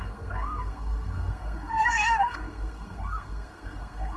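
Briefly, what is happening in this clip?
Newborn kitten mewing.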